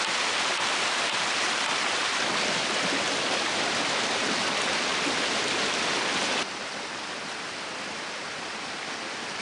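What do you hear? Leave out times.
River rapids and a small waterfall rushing over boulders.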